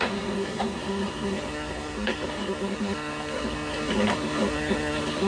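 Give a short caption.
Steady electrical mains hum, with scattered sharp clicks and light knocks as small ceramic bowls are moved and set down on a plastic plate.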